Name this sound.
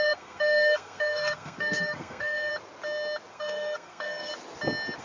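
car warning chime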